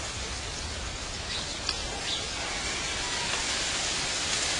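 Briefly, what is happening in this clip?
Outdoor ambience: a steady hiss with a few short, high bird chirps now and then.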